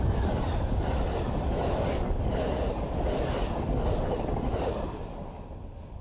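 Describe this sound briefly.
Amtrak Southwest Chief passenger train passing close by at speed: a short horn blast from the locomotive as it arrives.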